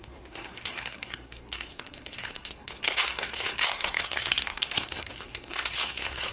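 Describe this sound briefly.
Foil Pokémon trading card booster pack wrapper crinkling and tearing as it is pulled open by hand, in several spells of crackle.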